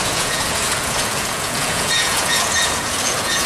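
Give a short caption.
Heavy diesel box trucks driving past on a road bend, one after another: engine running and tyre noise.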